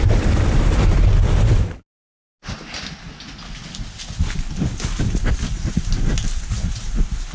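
Wind rumbling on the microphone for about two seconds, then a brief dropout. After it, footsteps on a trail littered with dry leaves and fronds: a quick, uneven run of crackles and taps that grows louder near the end.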